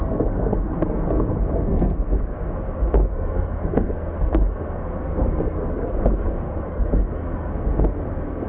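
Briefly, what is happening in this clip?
Car engine running steadily, a deep rumble with a steady hum above it and a few faint clicks.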